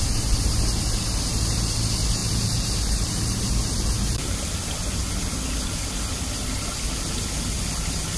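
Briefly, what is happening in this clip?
A chorus of cicadas, a steady high-pitched hiss that never lets up.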